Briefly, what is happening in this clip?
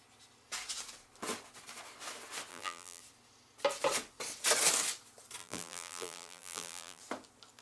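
Wooden table parts and cardboard packaging being handled during unboxing: scattered knocks and clatter of wood pieces.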